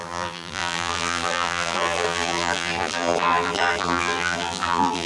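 Dishes being washed by hand in a stainless-steel kitchen sink: water splashing, with crockery clinking several times.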